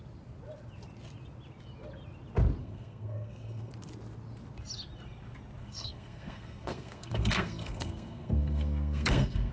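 Outdoor ambience: birds chirping over a low background, with a sharp knock about two and a half seconds in and two more knocks near the end, the last over a steady low hum.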